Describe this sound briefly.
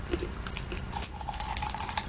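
Small plastic candy wrappers crinkling and crackling as hard sour candies are unwrapped by hand, a dense run of small irregular clicks.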